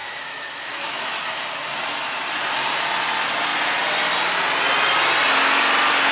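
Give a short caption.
Chrysler LHS 3.5-litre V6 running just after a Seafoam intake cleaning, burning the cleaner off.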